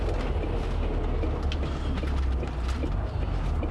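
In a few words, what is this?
truck engine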